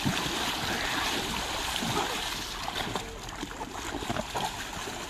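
Swimming-pool water splashing and sloshing, with many small irregular splashes from hands paddling and a float being pushed through the water.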